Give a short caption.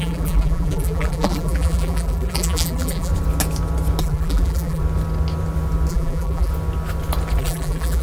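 Scattered light clicks and taps over a steady low hum.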